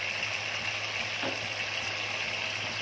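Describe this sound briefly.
Leftover mutton korma frying in oil in a pan, a steady sizzle, over a faint low hum.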